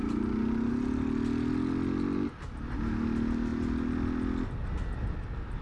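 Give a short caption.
Motorcycle engine accelerating from the rider's seat, its pitch rising through one gear.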